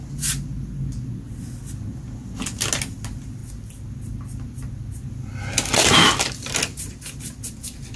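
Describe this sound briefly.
Dry, scratchy rustling of soft pastel work on paper, from brushing and stroking the sheet, in several short clusters.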